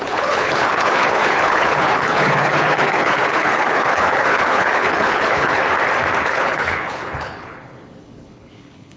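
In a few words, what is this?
applause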